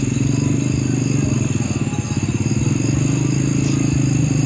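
Steady outdoor field ambience: a low buzzing hum with a fine rapid pulse, and a high steady insect-like drone above it.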